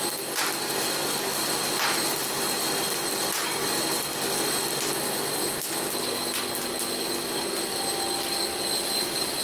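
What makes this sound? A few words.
forge blower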